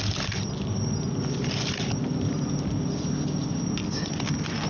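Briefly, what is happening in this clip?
Fillet knife slicing through a kingfish's flesh and skin along the backbone: scattered soft scrapes and clicks, over a steady low hum and a thin steady high whine.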